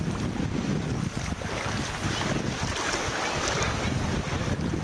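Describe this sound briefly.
Wind buffeting the microphone over shallow surf washing at the water's edge, a steady rushing noise with a gusty low rumble.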